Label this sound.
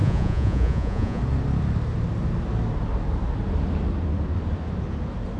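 motorcycle engine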